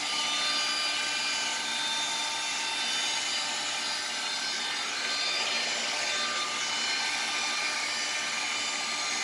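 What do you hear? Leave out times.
CNC nesting router spindle running at high speed while its bit cuts slots into a wood-grain laminated panel: a steady whine of several tones over the noise of the cut.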